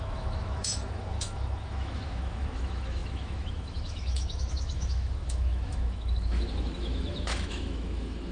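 Metal tandoor rods clicking sharply against the clay oven's rim a few times, over a steady low rumble; faint high squeaks rise and fall in the middle.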